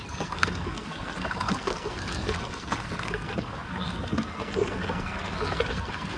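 Pedal-drive fishing kayak (Old Town Sportsman PDL 120) under way, with water churning and lapping along the hull. A low rumble swells about once a second, and small clicks and knocks come from the boat.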